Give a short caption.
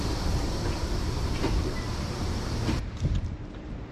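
Fujikyu 6000-series electric train pulling into the platform: a steady low rumble of wheels and running gear with a high hiss building and a few sharp clicks of wheels over the rails.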